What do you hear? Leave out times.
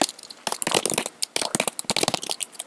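Typing on a computer keyboard: irregular runs of quick, light key clicks with short pauses between them.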